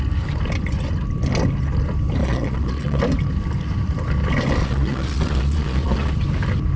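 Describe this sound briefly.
Fishing tackle being handled aboard a plastic kayak while a new leader is tied on: scattered small clicks and knocks.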